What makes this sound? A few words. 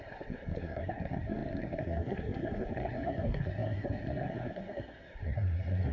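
scuba bubbles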